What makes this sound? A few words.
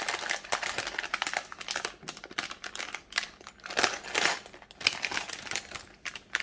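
plastic bag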